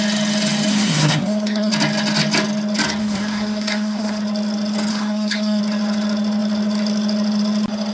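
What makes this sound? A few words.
wood lathe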